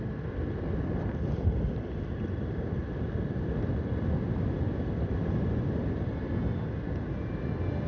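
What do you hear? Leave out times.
Motorcycle riding at road speed: the engine runs under a steady rush of wind noise on the microphone.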